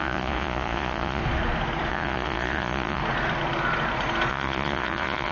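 Kinetic Honda scooter's small two-stroke petrol engine driving a homemade boat, running steadily; a fast buzzing rattle comes in over the drone about four seconds in.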